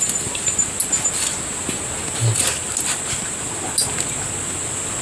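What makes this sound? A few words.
cricket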